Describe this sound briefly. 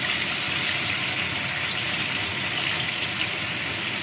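Tofu cubes frying in oil in a wok, a steady sizzle, over the steady rush of a kitchen extractor hood fan.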